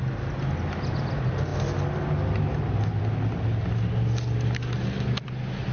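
A motor running steadily with a low hum, and a few light clicks over it.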